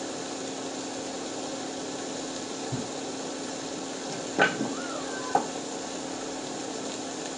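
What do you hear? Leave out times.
Round scad sizzling steadily in a frying pan, with a low constant hum underneath. A few sharp clinks and knocks of kitchen utensils and dishes break in.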